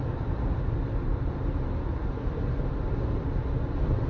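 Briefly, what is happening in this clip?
A car driving at a steady pace: a constant low rumble of engine and road noise with no change in speed.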